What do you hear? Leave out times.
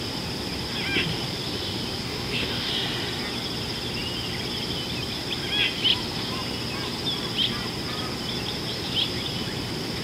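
Wild riverside ambience: a steady high insect drone with many short bird calls scattered throughout.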